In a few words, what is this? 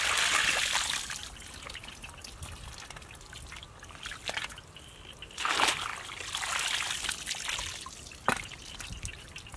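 water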